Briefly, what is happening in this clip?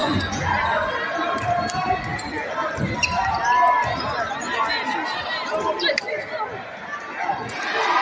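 Basketball being dribbled and bouncing on a gym's hardwood floor during live play, with many crowd voices calling out in the echoing hall.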